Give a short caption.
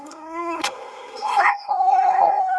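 Several huskies howling together, long wavering howls overlapping at different pitches, with a few short yips.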